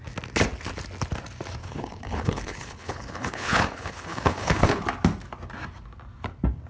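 Cardboard box being pulled open and handled: crinkling, scraping and tearing of cardboard and packaging, loudest in the middle. It then settles into lighter rustling with a few sharp knocks.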